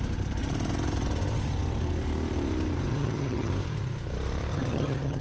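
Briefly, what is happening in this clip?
Enduro dirt bike engine running under load, its revs rising and falling again and again.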